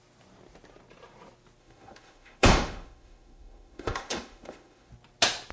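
Driver's door of a 1996 Ford Explorer shut with a loud thunk about two and a half seconds in, then opened from the inside with its newly installed interior door handle: a few quick latch clicks, then another sharp knock shortly before the end.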